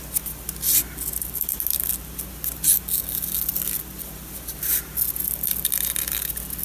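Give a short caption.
Small craft scissors snipping paper: quiet, irregular short snips and paper rustle, over a faint steady low hum.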